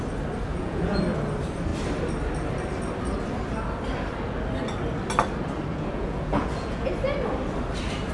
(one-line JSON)
{"title": "Berlin, Kotti, Bodegga di Gelato - Bodegga di Gelato, friday night coffee break", "date": "2009-05-29 21:50:00", "description": "29.05.2009 short coffee break in front of the bodegga, noise of a balcony party on the 1st floor in background.", "latitude": "52.50", "longitude": "13.42", "altitude": "40", "timezone": "Europe/Berlin"}